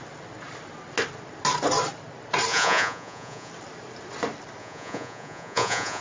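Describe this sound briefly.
Metal spatula scraping and knocking against a metal kadai while tossing boiled noodles into egg masala: irregular clanks and short scrapes.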